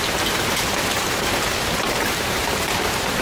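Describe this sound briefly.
Steady rain, an even hiss flecked with scattered close drop hits.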